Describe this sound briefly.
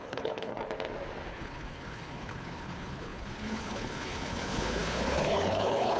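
Several BMW E92 coupes pulling away one after another, their engines revving and exhaust notes rising in pitch as they accelerate. There are a handful of separate loud runs.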